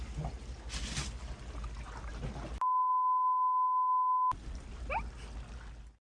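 Wind and water noise on a small boat, then a censor bleep: a single steady 1 kHz beep lasting under two seconds that covers a shouted expletive, followed by more wind and water noise.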